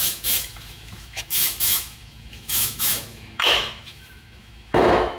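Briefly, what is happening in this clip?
Pam cooking spray hissing from an aerosol can in a series of short spritzes as the sides of a springform pan are coated.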